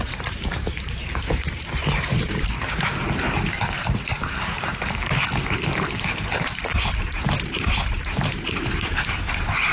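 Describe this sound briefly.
Several cats eating wet cat food together: dense, wet chewing, smacking and lapping clicks without a break.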